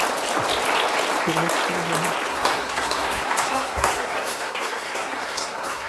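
Audience applauding, steady at first and starting to die down near the end.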